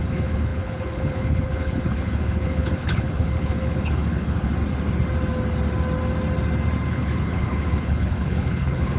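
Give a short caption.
2009 Chevrolet W4500 bucket truck's 6.0L V8 engine running with a low rumble and a steady whine while the ETI aerial boom is lowered on its hydraulics.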